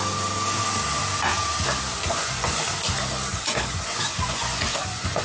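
Wooden spoon stirring cut strawberries in a small steel saucepan on a low gas flame, tapping and scraping against the pan at irregular intervals, over a steady hiss.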